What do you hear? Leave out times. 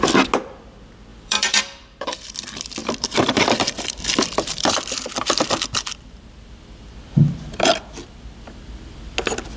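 Spanners, small metal parts and cables clinking and rattling against a hard plastic tool case as they are handled, in irregular bursts of clatter.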